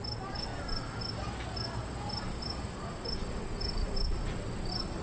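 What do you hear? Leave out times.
Insects chirping: a steady high-pitched trill.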